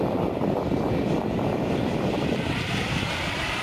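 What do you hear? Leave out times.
Turbine engine of a radio-controlled model jet in flight: a loud, steady jet rush.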